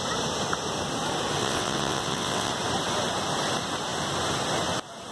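Waterfall and stream water rushing over rocks in a steady, even roar. The sound drops suddenly about five seconds in and swells back up.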